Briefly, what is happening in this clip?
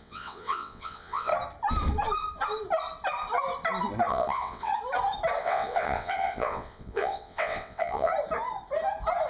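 A dog whining and yipping excitedly in a rapid string of short, high, wavering cries, the sound of an overjoyed greeting of its returning owner.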